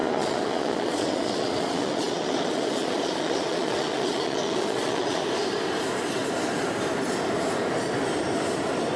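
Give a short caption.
New York City subway A express train running through the station on the express track without stopping: a loud, steady rumble.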